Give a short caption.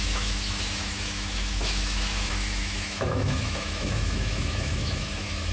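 Pieces of sea bass sizzling steadily as they fry lightly in hot oil in a pan.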